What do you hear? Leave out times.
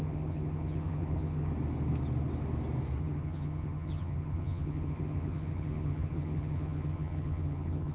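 Steady low rumble of a car's engine and tyres on the road, heard from inside the cabin while driving.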